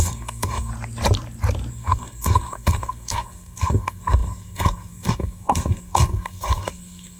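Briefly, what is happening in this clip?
Wooden pestle pounding a wet mix of garlic, chili and sauces in a wooden mortar.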